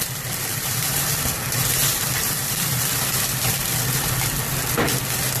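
Steamed yakisoba noodles sizzling steadily in sesame oil in a nonstick frying pan as they are turned with wooden chopsticks, searing until crisp and browned. There is one sharp knock, likely the chopsticks against the pan, about four and a half seconds in.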